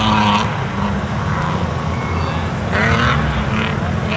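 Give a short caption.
BMW E30 rally car's engine revving hard, its pitch climbing and dropping again and again as the car is driven flat out.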